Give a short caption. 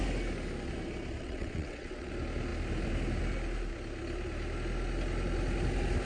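Tracked snow groomer's diesel engine running close by.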